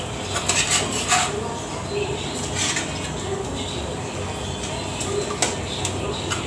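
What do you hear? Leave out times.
Metal spatula and frying pan clinking and scraping against a metal cooking pot as fried koi fish are slid into the curry gravy and moved about, in scattered short knocks.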